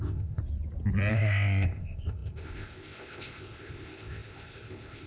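A farm animal calls once, a single loud drawn-out call of under a second. Then a tap runs steadily into a pedestal washbasin as a face is washed, cutting off just before the end.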